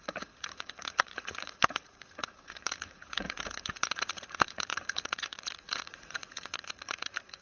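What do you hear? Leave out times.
Rain striking the housing of a motorcycle-mounted camera: a dense, irregular crackle of sharp ticks, with no engine note heard.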